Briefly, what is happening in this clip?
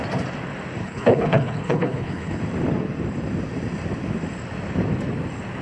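Wheel loader's diesel engine running as it empties garbage from its bucket into a steel roll-off dumpster.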